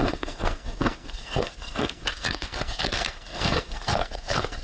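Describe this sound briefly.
Blue-dyed freezer frost crunching as it is bitten off a slab and chewed, close-miked.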